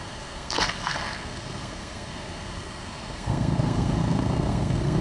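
A brief sharp sound about a second in, then from about three and a half seconds a fishing reel being cranked steadily, a low even whirring, as the topwater lure is retrieved.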